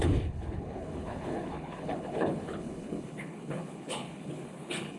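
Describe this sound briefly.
Parts and tools being handled: scattered light clicks and knocks.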